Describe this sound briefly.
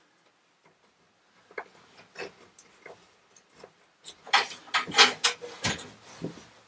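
Scattered light clicks and scrapes.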